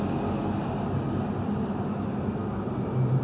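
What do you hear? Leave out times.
Steady urban road and rail traffic noise, with low engine hum from passing vehicles coming and going.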